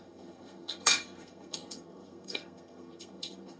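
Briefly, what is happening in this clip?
Fork and spoon clinking and scraping on a plate in light scattered clicks.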